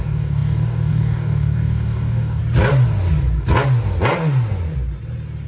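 Suzuki Hayabusa Gen3's 1340 cc inline-four running with both stock exhaust mufflers removed, giving a very bassy open-header note. It idles steadily, is blipped three times in quick succession about three seconds in, then settles back to idle.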